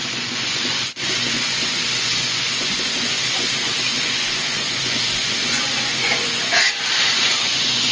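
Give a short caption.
Sliced chicken sizzling steadily on a hot, oiled steel griddle top of a Blackstone griddle. A metal spatula scrapes and clacks against the steel as the chicken is turned and broken up.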